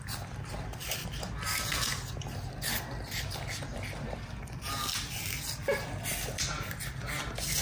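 Baby monkey eating apple: scattered small crunches and clicks of biting and chewing, with a short falling squeak about two-thirds of the way through.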